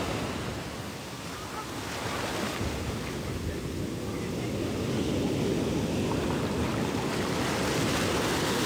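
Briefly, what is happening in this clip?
Ocean surf breaking and washing up the beach close by, a continuous rush that swells louder with each set of breakers, several times over, with wind buffeting the microphone.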